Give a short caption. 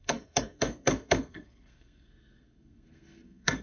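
A hammer strikes a small steel punch, pre-stamping screw holes through the tough leather at a shoe's toe.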